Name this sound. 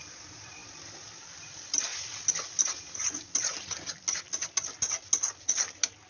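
cooking pan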